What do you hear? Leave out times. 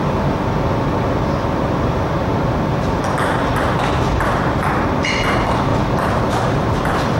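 Table tennis ball clicking off rackets and the table.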